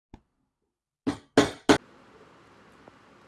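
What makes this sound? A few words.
hammer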